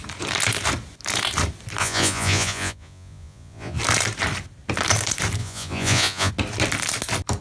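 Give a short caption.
Slime pressed and squished by hand.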